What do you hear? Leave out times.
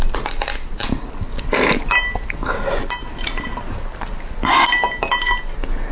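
Shell of a raw soy-marinated crab cracking and crunching as it is pried open, torn apart and bitten, a run of many sharp cracks and clicks.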